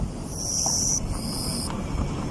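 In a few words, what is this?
insects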